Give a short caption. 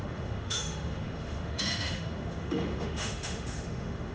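Metal cutlery clinking against a ceramic bowl and plate: a handful of separate light clinks.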